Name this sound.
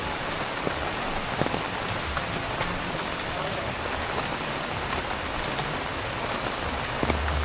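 rain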